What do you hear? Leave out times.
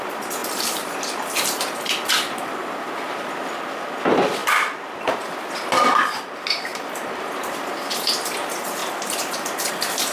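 Washing dishes by hand at a kitchen sink, with the tap running steadily. Several sharp clinks and knocks of crockery and utensils sound over the water.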